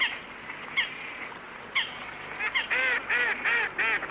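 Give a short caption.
A water bird calling.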